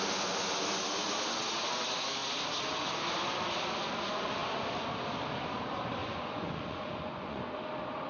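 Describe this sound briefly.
A Boeing 757-200 freighter's twin turbofan engines on final approach, passing low overhead.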